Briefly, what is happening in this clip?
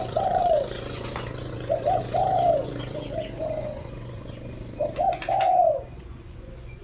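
Caged decoy dove cooing over and over.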